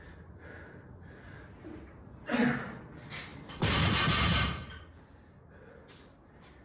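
A short grunt, then about a second later a loaded barbell dropped onto the floor: a loud bang of plates landing, a second hit as it bounces, and a metallic clatter that dies away within about a second.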